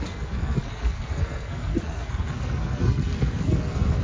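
Gusty rumble of wind on the microphone, mixed with muddy floodwater sloshing and splashing as several people wade through it.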